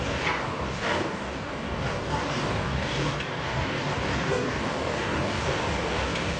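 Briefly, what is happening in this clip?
Demolition in progress: a long-reach demolition excavator's hydraulic crusher jaw crunches through a concrete building, with the machine's engine running and concrete and debris cracking and falling.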